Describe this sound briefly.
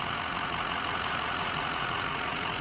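Ford 6.0-litre Power Stroke V8 turbo-diesel idling steadily, heard close up in the open engine bay.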